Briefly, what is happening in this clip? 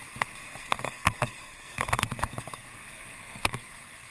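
Wakeboard skimming across lake water while towed by a cable: a continuous rushing, splashing hiss of spray with frequent uneven surges.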